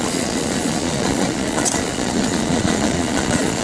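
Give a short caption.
683 series Thunderbird limited express electric train pulling out, its wheels rumbling and squealing over the points.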